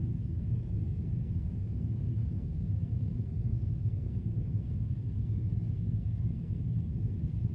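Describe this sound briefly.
Jet airliner's engines and rushing airflow heard from inside the passenger cabin as a steady, deep rumble during the climb after takeoff.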